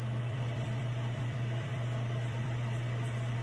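A steady low hum with a faint hiss over it, unchanging throughout, from a machine running in a small room.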